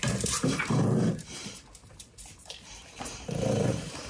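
Dog growling in two bouts, a longer one near the start and a shorter one about three and a half seconds in.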